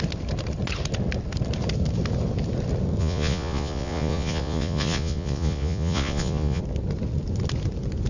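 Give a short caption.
Wood logs burning in a fireplace: a steady low rush of flames with scattered sharp crackles and pops, a few of them louder.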